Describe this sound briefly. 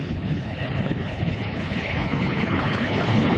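F-16 fighter jets taxiing, their jet engines running at taxi power. It is a steady rumble with a high whine over it, and it swells a few times as each jet passes.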